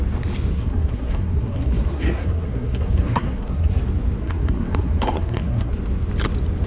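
Dog gnawing and chewing on a beef knuckle bone, with irregular crunches and clicks of teeth on bone.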